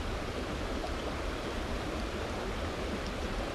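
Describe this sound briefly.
Mountain river water rushing steadily, an even hiss with no breaks.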